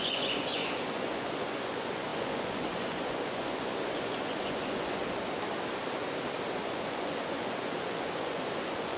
cuckoo
Recorded on Zoom H4n.
кукушка, в районе реки Лая.